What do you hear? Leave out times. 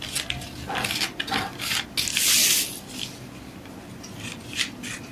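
Scissors cutting through folded newspaper: a run of irregular snips as the blades work along a marked pattern line, with a few longer rustling passes of the paper.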